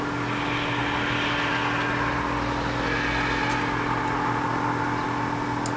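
Stepper motors of a CNC microscope stage running as they drive the stage across a chip, with a steady whine over a low hum. A higher hiss swells and fades twice along the way.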